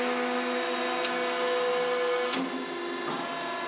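Hydraulic NC tube bender running as its bend die swings round, bending a steel pipe: a steady mechanical hum with a short clunk about two and a half seconds in, after which the pitch of the hum changes.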